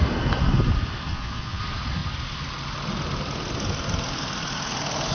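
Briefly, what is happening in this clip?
A four-litre SUV engine idling on petrol with the hood open, running rough with a misfire. The seller puts this down to the car standing unused for a year and a half.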